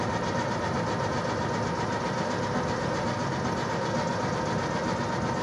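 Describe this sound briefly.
VL80K electric locomotive standing at a stop with its auxiliary machines and blowers running: a steady hum with a held whine.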